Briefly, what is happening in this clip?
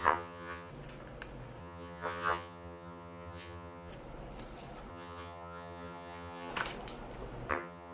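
Sheets of paper being handled, folded and pressed together while a pop-up card is assembled: soft rustling and creasing, with a few sharp paper snaps and taps.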